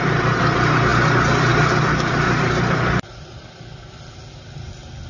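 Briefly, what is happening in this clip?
Small snowblower's engine running steadily under load as it throws heavy, wet snow.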